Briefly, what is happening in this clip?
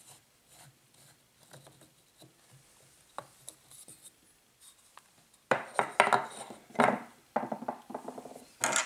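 Screwdriver turning out small screws from a wooden cover: faint clicks and scratches.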